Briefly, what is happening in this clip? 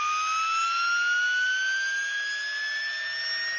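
3D-printed compressed-air impulse turbine spooling up.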